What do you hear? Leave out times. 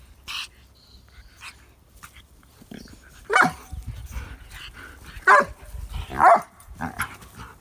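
Large dog giving four short, loud play barks, with a lower, drawn-out growly call between the third and the fourth.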